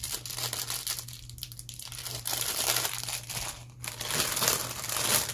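Clear plastic packaging crinkling and rustling as hands sort through fabric flowers in their bags, in bouts with short lulls about one and a half and four seconds in.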